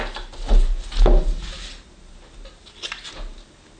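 Tarot cards being shuffled and handled, with a couple of sharp slaps and knocks in the first second or so, then a few faint clicks as a card is drawn from the deck.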